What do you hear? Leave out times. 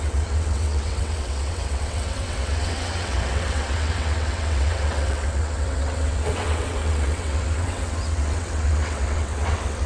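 Caterpillar 320D hydraulic excavator at work, its six-cylinder diesel engine giving a steady low rumble as it digs soil and swings a load into a crawler dump carrier.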